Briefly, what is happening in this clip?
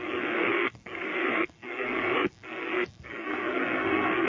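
Hiss and static from a CS-106 portable AM receiver tuned between stations.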